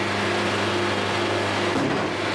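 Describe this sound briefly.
Hydraulic band sawmill sawing through a spalted ambrosia maple log, its engine running steadily under load with the hiss of the blade in the wood.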